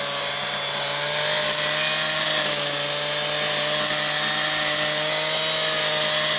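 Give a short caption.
Stihl petrol strimmer with a nylon line head running at high revs while cutting weeds and undergrowth. The engine note is steady, dipping slightly and recovering a few times as the line bites into the growth.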